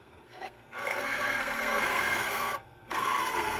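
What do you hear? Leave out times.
Cordless reciprocating saw cutting through an air-conditioning condenser's metal refrigerant line, in stop-start runs.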